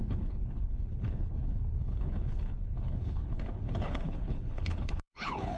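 Loud low rumble of wind buffeting the microphone, with faint scattered clicks. It cuts off abruptly about five seconds in, and a high, gliding voice starts just before the end.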